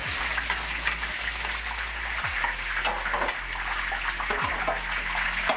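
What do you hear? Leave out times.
Meat frying in hot oil in a large kazan for plov: a steady sizzle, with scattered clinks and scrapes of a long-handled skimmer stirring the pieces and lifting them out.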